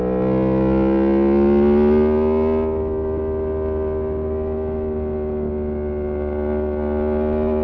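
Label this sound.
motorcycle engine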